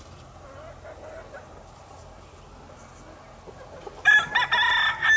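A rooster crowing once, a loud cock-a-doodle-doo about a second and a half long starting about three and a half seconds in, its last note falling away.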